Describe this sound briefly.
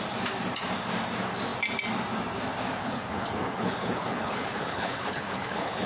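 A few short metal clinks of hand tools against a car's front suspension parts.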